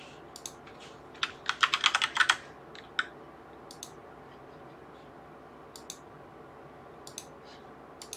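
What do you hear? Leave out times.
Computer keyboard typing.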